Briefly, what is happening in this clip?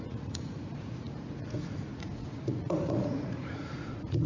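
Handling noise at a wooden lectern: a few separate knocks and thumps as papers and things are moved about.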